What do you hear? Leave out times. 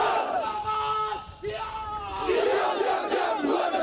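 A large massed troop of soldiers shouting a yel-yel, a unit chant, in unison: many male voices bellowing loud rhythmic phrases with brief pauses between them.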